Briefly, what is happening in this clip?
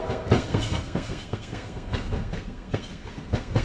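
A train running with its wheels clattering over the rail joints. It sounds two long chord-like warning blasts.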